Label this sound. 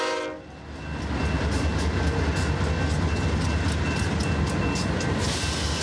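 freight train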